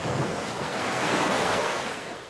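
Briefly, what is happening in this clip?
Sea waves washing in.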